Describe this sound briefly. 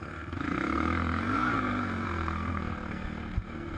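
Sport ATV engine working hard, its note rising and falling again and again as the throttle is opened and closed through the trail's turns, with clatter and knocks from the machine over rough ground.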